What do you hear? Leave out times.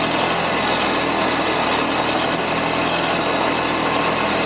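ATV (quad) engine running as the quad is ridden through snow, its engine note rising and falling several times with the throttle.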